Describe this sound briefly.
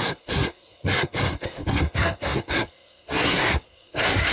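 Clear slime being pressed and pulled on a plastic tray, making sticky squelching pops: a quick run of short ones.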